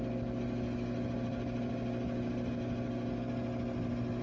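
An Intertherm mobile home furnace's draft inducer motor running with a steady, even hum.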